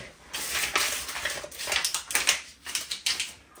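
Slipper soles scuffing and shuffling on a tile floor: a string of soft, irregular scrapes and rustles that stops just before the end.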